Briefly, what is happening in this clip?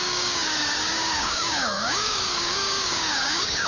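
FPV quadcopter's brushless motors and propellers whining loudly, the pitch rising and falling with the throttle, with a few brief dips where the throttle is cut.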